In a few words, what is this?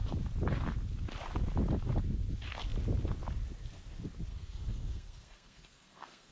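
footsteps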